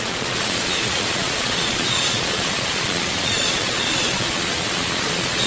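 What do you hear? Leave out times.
Steady rain falling on forest leaves and a wet paved road, an even hiss.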